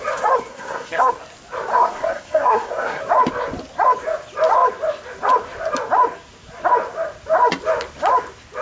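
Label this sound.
dog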